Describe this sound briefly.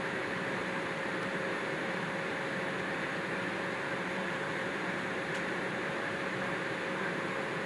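Steady cabin hum inside an Embraer E190 as it starts to taxi, its GE CF34 turbofans at idle and the cabin air-conditioning running.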